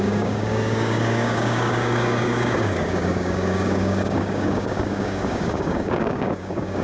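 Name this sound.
motorcycle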